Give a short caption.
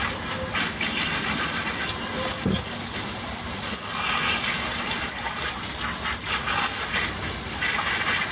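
Water from a garden-hose spray nozzle hits a cast iron Dutch oven and splashes onto a plastic tarp as the vinegar-loosened rust is rinsed off. The hiss swells and fades as the spray moves over the pot.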